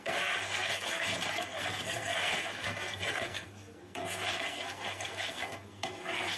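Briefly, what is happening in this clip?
Metal spoon stirring yeast, salt and sugar into lukewarm water in a plastic bowl, scraping and clinking against its sides to dissolve the yeast. A few separate clicks come first.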